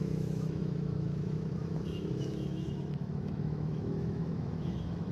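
Small engine of an open passenger tricycle running steadily as it moves through traffic, heard from the seat right behind the driver.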